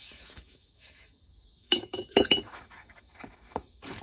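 Brush scrubbing liquid inside the bore of a cast vise body, then, about two seconds in, a quick run of sharp ringing clinks of a hard object, followed by a few lighter ticks.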